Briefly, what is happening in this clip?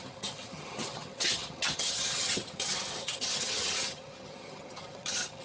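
Aerosol Tri-Flow lubricant spraying in short hissing bursts onto a stiffened part of the outboard's carburettor linkage.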